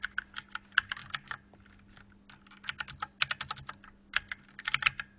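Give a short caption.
Typing on a computer keyboard.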